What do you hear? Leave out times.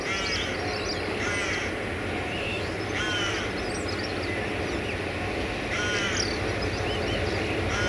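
Birds calling.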